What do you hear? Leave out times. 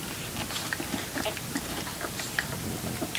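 Three-week-old puppies nursing from their mother dog, making faint, irregular wet smacking and sucking clicks.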